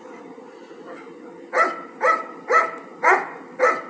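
A dog barking five times in quick succession, about two barks a second, starting a little before the halfway point.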